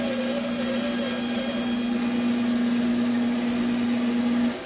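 Bandsaw running and cutting through a strip of wood, with a steady hum and a wavering higher tone. The hum cuts off suddenly a little before the end, and the sound drops to a quieter steady running.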